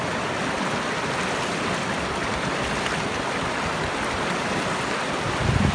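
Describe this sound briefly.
Fast mountain river rushing over rocks: a steady hiss of flowing water.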